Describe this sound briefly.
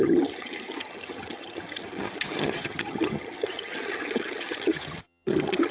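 Water gurgling and sloshing around an underwater camera during snorkelling, dense with small crackling clicks.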